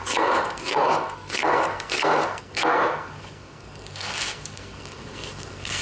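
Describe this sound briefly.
A large kitchen knife cutting a white onion on a wooden cutting board, in a series of slicing strokes that scrape through and knock on the board.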